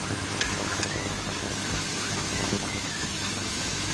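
Sliced pork and chicken cartilage sizzling steadily in hot oil in a wok, with a couple of light clicks about a second in.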